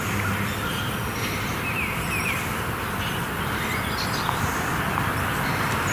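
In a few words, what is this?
bird ambience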